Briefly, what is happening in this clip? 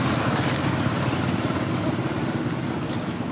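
A steady low rumble of an engine running.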